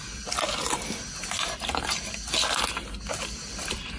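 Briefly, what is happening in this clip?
A large dog biting and chewing raw meat, with irregular crunching and tearing.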